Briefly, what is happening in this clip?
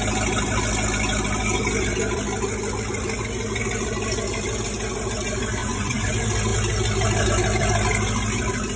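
Big-block V8 of a 1996 Sea Ray running at idle with a cam lope, test-run on its trailer with the MerCruiser outdrive sitting in a tub of water.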